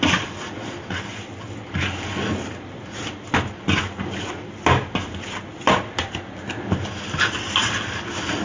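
Hands kneading and pressing murukku dough in a stainless steel bowl: soft rubbing and squashing, with a few sharp knocks against the steel, the loudest about four and a half and five and a half seconds in.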